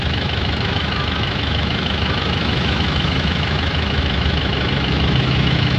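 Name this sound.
engine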